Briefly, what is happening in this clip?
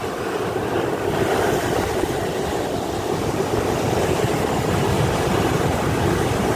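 Sea waves breaking and washing over low rocks, with wind buffeting the microphone.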